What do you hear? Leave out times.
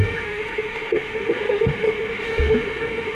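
Underwater sound of a swimming pool heard from the bottom: a steady hum and hiss of the water, broken by several muffled low thumps from water disturbed above.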